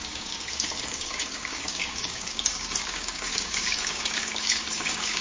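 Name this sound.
toilet cistern filling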